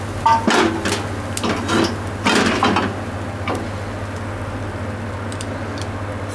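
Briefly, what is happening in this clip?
Chopsticks clicking and scraping against a nonstick frying pan and a ceramic bowl as pieces of fried tofu are pushed out of the pan.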